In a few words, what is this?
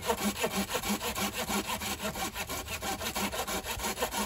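hand saw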